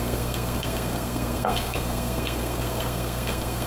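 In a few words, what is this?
tripod handling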